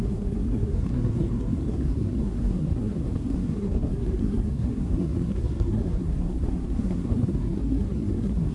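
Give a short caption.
Boeing 737-800 heard from inside the cabin over the wing as it begins its takeoff roll.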